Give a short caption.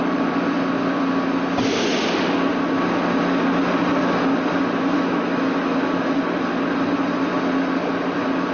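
Powder coating booth's extraction system running with a loud, steady hum and rush of air.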